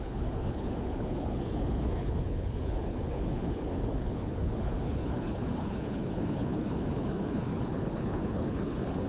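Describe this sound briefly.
Ocean surf breaking and washing up the sand in a steady rush of water, with wind rumbling on the microphone.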